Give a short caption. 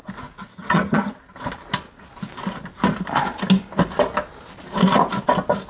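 Irregular knocks, clunks and scrapes as a loosened BMW E46 oil pan is wiggled and worked down past hoses and the power steering pump.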